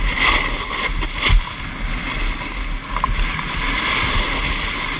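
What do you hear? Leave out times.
Wind rushing over the microphone of a camera carried at speed down a ski slope, mixed with the steady hiss of edges sliding on snow. A few sharp knocks break in.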